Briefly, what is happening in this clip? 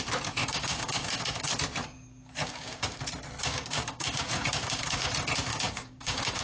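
Underwood 378 manual portable typewriter.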